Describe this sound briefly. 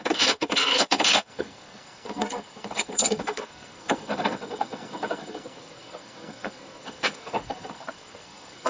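Clicks and light clatter of wooden blocks and metal bandsaw blade guide parts being handled and fitted onto the saw.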